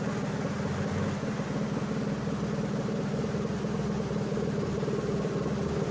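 Trail motorcycle engine running steadily at an even pitch.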